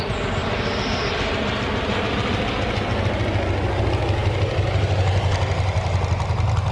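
A model aircraft engine running steadily, with a constant low hum under a broad rushing noise.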